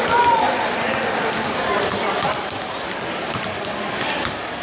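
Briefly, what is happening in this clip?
Several basketballs bouncing on a hardwood court, irregular sharp thuds from more than one ball, over a steady background of indistinct voices.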